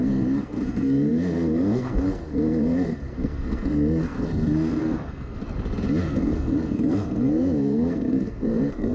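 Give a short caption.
Yamaha 250 two-stroke dirt bike engine being ridden hard, revving up and down again and again as the throttle is opened and closed, the pitch rising and falling with each burst.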